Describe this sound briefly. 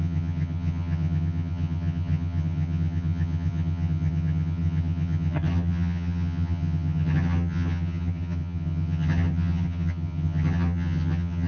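Harley-Davidson V-twin idling through Khrome Werks 3-inch HP-Plus slip-on mufflers with a very deep, steady rumble.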